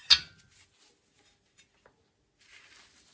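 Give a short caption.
Metal clinks and knocks as parts are handled on a Csepel 125 motorcycle engine.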